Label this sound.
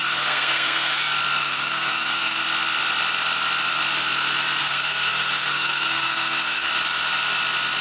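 belt grinder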